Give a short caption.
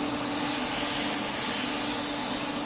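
Compressed-air gravity-feed spray gun hissing as it sprays primer-filler onto a car panel, over the steady hum of the paint booth's ventilation.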